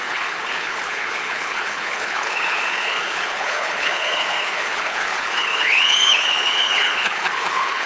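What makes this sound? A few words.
audience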